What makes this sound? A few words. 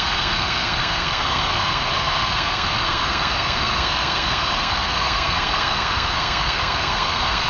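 wind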